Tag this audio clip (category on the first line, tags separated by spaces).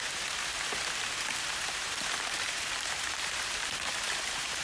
Soundscapes > Nature
field-recording gentlerain leaves nature rain